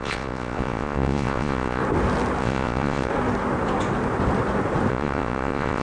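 Steady background noise of a classroom, with a short click just after the start and a brief low bump about a second in.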